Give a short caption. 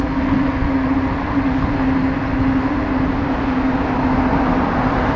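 Electric mountain bike under way: a steady motor hum over a wash of tyre and wind noise.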